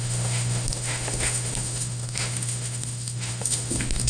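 A small dog's claws clicking and pattering on a hard, shiny hallway floor as it runs with its leash trailing. A few sharper clicks stand out, the loudest about a second in and again near the middle, over a steady low hum.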